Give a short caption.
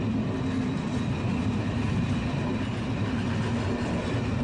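Passenger train running past close by: a loud, steady rumble of wheels on rails.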